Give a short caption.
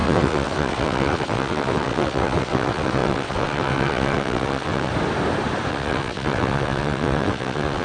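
Wind rumbling and buffeting on a phone's microphone as it is carried along on a moving bicycle, a steady rushing noise that flutters in level.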